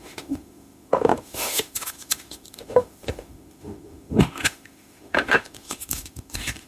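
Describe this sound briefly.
Hands handling paper journaling supplies: paper rustling, a small metal tin opened with its lid clicking against things, and a leather-covered notebook set down. Heard as an irregular string of taps, clicks and brief rustles.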